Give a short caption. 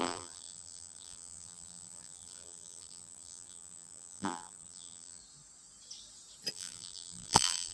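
Hammer striking metal during an engine overhaul. A few scattered knocks come first.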